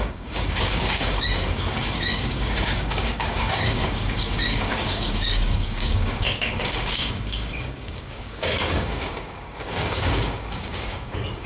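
Timneh grey parrot moving about, with rustling and scratching and a few soft high squeaks in the first half. Louder rustles come near the end.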